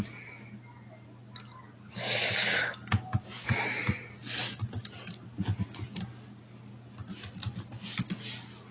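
Soft, irregular clicks and taps of typing on a computer keyboard, with a breathy hiss about two seconds in and a faint steady hum underneath.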